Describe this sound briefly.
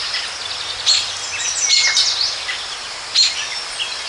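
Birds calling in the background: many short, sharp chirps and some longer trilling calls repeating throughout, over a faint steady outdoor hiss.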